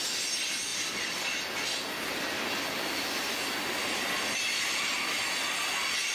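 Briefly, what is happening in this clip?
Freight train of tank cars rolling steadily past on curved track: continuous rail and wheel noise with a thin, high, steady wheel squeal from the flanges grinding on the curve.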